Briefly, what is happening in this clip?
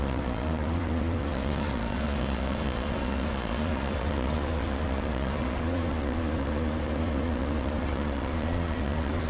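Compact crawler excavator's diesel engine running steadily under working load while the hydraulic boom and bucket dig into sand; the drone shifts slightly in pitch now and then, with a few light knocks.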